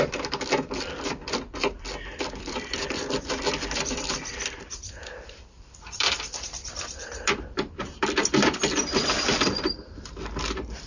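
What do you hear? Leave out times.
Ratchet with a 10 mm socket clicking in quick runs as the headlight mounting bolts are undone, with light metallic tool clatter.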